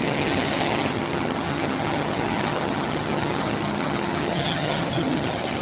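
Muddy floodwater rushing fast down a stream channel swollen by heavy rain: a steady, even rush of turbulent water.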